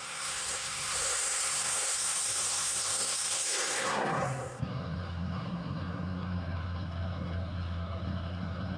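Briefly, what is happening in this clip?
Snowmobile approaching and passing close by: its high engine whine grows louder.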